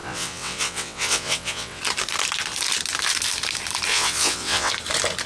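Foil trading-card packs crinkling as they are handled, starting about half a second in and turning busier and louder.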